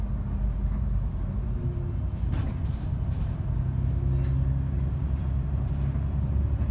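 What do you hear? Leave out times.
Onboard a VDL DB300 Wright Gemini 2 double-decker bus under way: the diesel engine's low drone, its note rising and falling with the bus's speed, with interior rattles.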